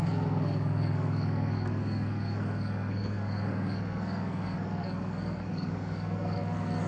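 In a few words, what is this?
engine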